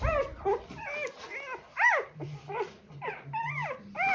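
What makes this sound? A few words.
puppy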